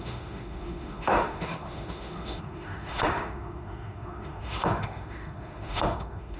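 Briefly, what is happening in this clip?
Kitchen knife cutting on a cutting board.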